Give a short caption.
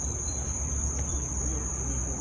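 Steady, high-pitched insect trilling.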